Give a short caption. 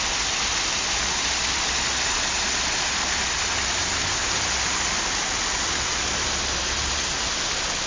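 Steady rushing and splashing of fountain jets spraying into a canal, with a low hum underneath.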